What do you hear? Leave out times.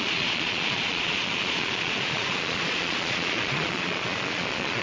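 Stone-crushing plant machinery running: a loud, steady clatter of stone passing through the feeder, jaw crushers and conveyors.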